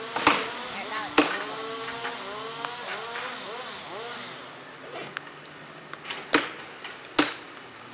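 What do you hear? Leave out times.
Axe head pounding a felling wedge into the cut of a big tree.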